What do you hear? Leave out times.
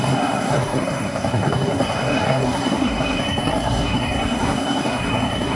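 CNC wood lathe turning a wooden column: the spindle runs steadily while the cutter chatters in a fast, even rhythm against the spinning wood, over a steady high-pitched whine.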